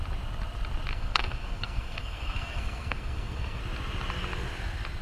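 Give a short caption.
Yamaha motor scooter being ridden along a street: a steady low rumble of engine and road noise, with a few faint clicks.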